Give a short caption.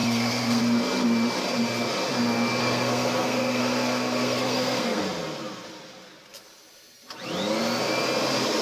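Upright vacuum cleaner running on carpet with a steady motor hum.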